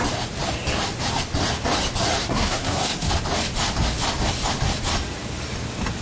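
Paintbrush scrubbing paint onto canvas in quick back-and-forth strokes, about four a second, stopping about five seconds in.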